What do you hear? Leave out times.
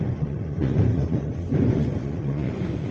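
Electric commuter train running along the track, heard from inside the carriage: a steady low rumble of wheels on rails.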